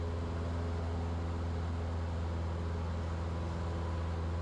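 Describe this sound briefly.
Cessna 150's Continental O-200 four-cylinder engine and propeller running steadily at high power, heard from inside the cockpit during a touch-and-go climb-out.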